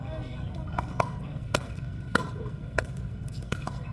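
Doubles pickleball rally: paddles hitting the hollow plastic ball, about six sharp pops spaced half a second to a second apart.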